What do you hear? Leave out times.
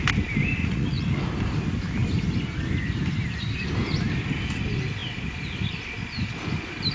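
Wind gusting against the microphone in uneven low rumbles, with several small birds chirping in short high calls throughout.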